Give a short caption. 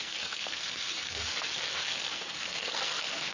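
Water gushing steadily out of a tipped blue plastic drum as it is emptied together with a mass of live stinging catfish (shing) fry.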